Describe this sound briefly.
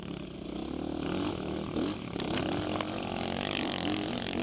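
Dirt bike engine being ridden hard on a dirt track, revving up and dropping off again and again as the rider accelerates, shifts and slows for turns, heard up close from the rider's own helmet.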